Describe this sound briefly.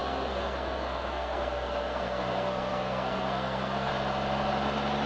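Can-Am Spyder three-wheeled roadster cruising on a back road, its engine running steadily under a hiss of wind and road noise.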